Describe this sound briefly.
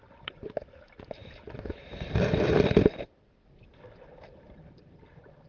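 Water moving around a GoPro Hero2's sealed underwater housing, heard muffled through the case: low gurgling and swishing with scattered small clicks.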